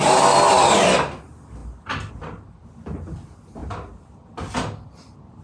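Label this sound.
hammer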